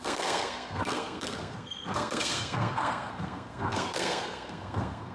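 Squash rally: sharp smacks of the rubber ball off rackets and the court walls, in quick succession from about half a second in, ringing in the enclosed court. Brief squeaks of court shoes on the wooden floor come between the hits.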